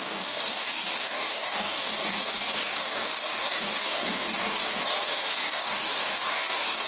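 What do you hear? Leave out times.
Diced onion and crushed garlic sizzling steadily in hot olive oil in a stainless steel pot while being stirred with a spatula.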